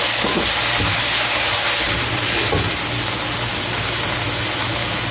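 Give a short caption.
Garlic, green chilli and basil leaves sizzling in hot oil in a stainless steel wok as they are stir-fried.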